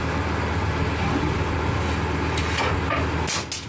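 Cardboard retail box handled and turned over in the hands: a few short scrapes and taps near the end, over a steady low background rumble.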